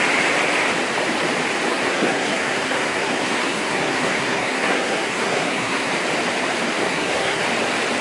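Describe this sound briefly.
Shallow stream running over rocks.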